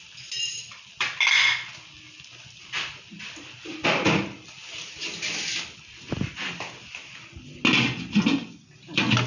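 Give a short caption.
Vegetable omelette sizzling in a frying pan with a steady hiss, while a fork scrapes and taps against the pan.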